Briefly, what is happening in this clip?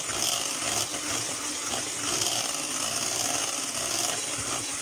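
Electric hand mixer running steadily, its twin beaters whipping fresh cheese and cream together in a plastic bowl.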